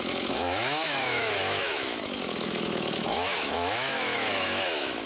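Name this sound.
chainsaw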